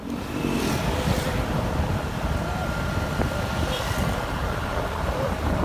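Wind rushing over the microphone of a moving motorcycle, with the bike's engine and road noise underneath as a steady rumble.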